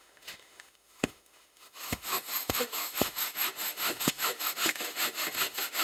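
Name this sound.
hand saw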